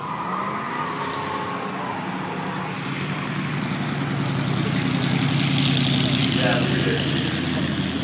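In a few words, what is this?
car engine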